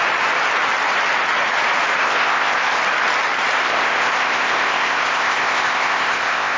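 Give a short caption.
Sustained applause from a large audience.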